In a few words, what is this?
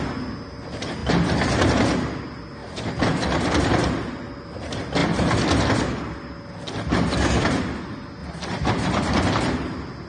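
wire netting machine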